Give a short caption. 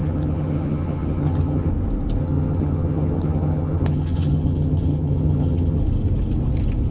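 Subaru Outback driving at highway speed: steady road and engine noise heard from inside the cabin.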